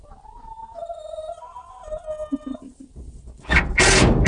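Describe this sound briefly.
Hens giving soft, drawn-out wavering calls and a few short low clucks.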